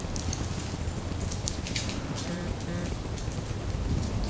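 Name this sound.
dog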